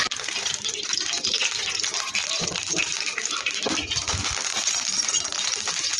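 Cooking oil heating in a nonstick frying pan, sizzling faintly with scattered small crackles. A louder noise cuts off suddenly about a third of half a second in.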